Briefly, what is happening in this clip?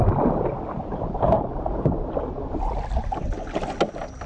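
Knocks and clatter on a small boat on the water.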